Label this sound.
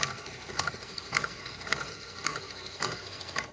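clicking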